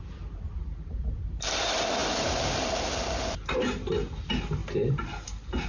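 Beaten egg mixture for dashimaki tamago hitting a hot oiled frying pan and sizzling loudly for about two seconds, cutting off suddenly. Before and after it come light taps and stirring of a utensil in the pan.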